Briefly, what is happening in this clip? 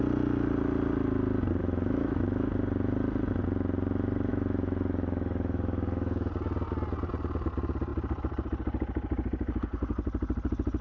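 CCM 604e supermoto's single-cylinder four-stroke engine running steadily while the bike is ridden at low speed.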